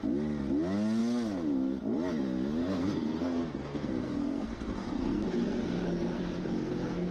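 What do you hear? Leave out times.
Dirt bike engine revving hard and unevenly under load, its pitch swinging up and down quickly as the throttle is worked.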